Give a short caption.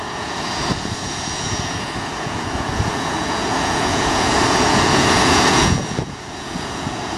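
Bombardier CRJ regional jet's two rear-mounted turbofans whining at taxi power.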